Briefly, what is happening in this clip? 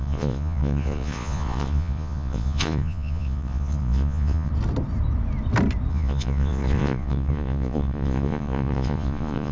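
Fishing gear being handled in a kayak: scattered knocks and clicks of a rod, reel and landing net against the hull, over a steady low rumble.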